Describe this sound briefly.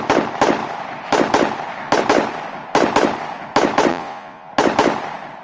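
AR-15-style rifle fitted with a prototype muzzle brake, fired semi-automatically in quick succession.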